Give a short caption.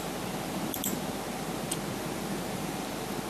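Computer mouse clicks over near silence.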